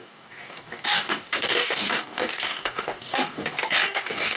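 Audio cables with RCA plugs being handled and moved about on a workbench: an irregular run of rustles and light clicks as the leads shift and the plugs knock against the surface.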